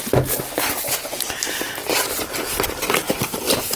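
Handling and opening a cardboard mug box: small rustles and clicks of the packaging, with one sharp knock about a third of a second in.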